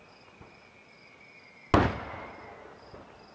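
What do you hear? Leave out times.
Aerial firework shells bursting.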